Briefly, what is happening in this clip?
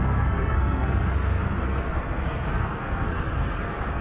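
Aircraft pushback tug's engine running, a loud, steady low rumble.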